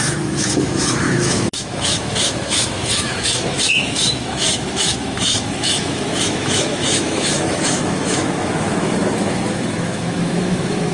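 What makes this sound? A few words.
fish scaler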